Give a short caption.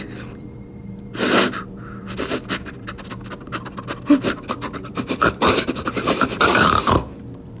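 A woman mock-crying.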